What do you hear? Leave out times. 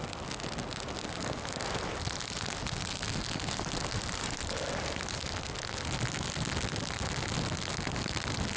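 Small kindling fire of bark and dry twigs catching and crackling.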